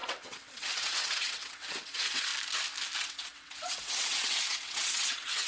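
Gift wrapping paper rustling and crumpling in irregular bursts as a present is unwrapped.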